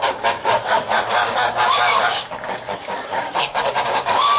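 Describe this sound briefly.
Domestic poultry calling.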